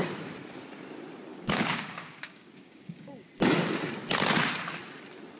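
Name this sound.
fireworks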